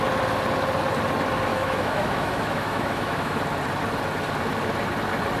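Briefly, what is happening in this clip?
Boat engine running steadily under way.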